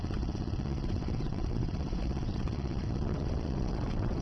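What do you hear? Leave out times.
1942 Scammell petrol-engined fire pump running steadily, with a fast, even firing beat.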